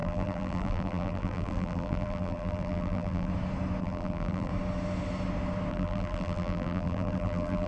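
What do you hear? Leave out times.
Jet engines of a twin-engine airliner at takeoff power, a steady noise with a steady hum and a steady whine running throughout.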